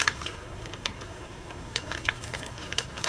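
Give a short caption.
Clear plastic bag crinkling and rustling as it is unwrapped from a machined aluminium discone antenna hub, with light metallic clicks and clinks as the metal parts knock together and are set down.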